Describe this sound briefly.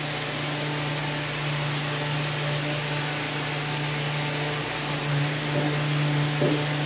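Surfprep pad sander with a dust-extractor hose attached, running steadily as it scuff-sands a finished dresser surface with a fine pad: a steady hiss over a low hum.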